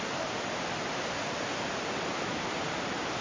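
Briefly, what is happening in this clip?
Muddy, high river churning through rocky rapids: a steady, dense rush of whitewater.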